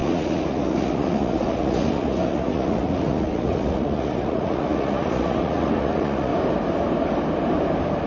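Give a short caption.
Moscow Metro train running, heard from inside the carriage: a steady, loud rumble of wheels and running gear.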